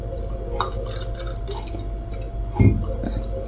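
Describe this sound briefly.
Aperol poured from its bottle into a wine glass of ice and cava: faint liquid pouring with small crackles and clicks from the ice, and two soft glugs from the bottle.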